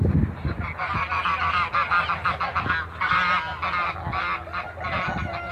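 African and Toulouse geese honking, many short calls repeated and overlapping from about a second in. A brief low rumble at the very start.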